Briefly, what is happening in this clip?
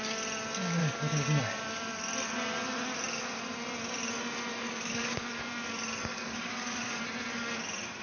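Honey bees buzzing in a steady hum around their opened hive as the comb is pulled out.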